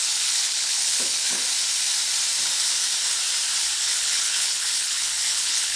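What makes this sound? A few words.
frying pan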